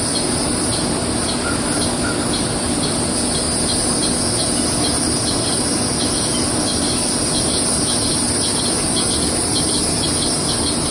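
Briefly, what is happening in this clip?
A steady, high-pitched evening insect chorus, with a few sharp clinks of glassware being knocked together or set down on a tabletop.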